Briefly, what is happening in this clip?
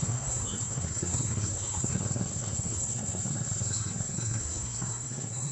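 Steady high-pitched drone of insects, over a low rumble.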